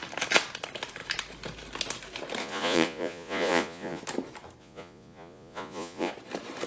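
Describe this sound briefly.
Paper sugar bag being handled and opened, a long run of irregular crinkling and crackling with a few sharp knocks.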